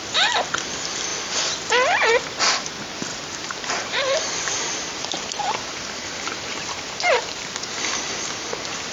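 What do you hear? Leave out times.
Newborn dachshund puppies squeaking faintly.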